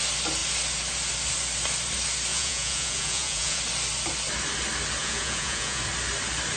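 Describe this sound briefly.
Food frying in a pan, a steady hissing sizzle.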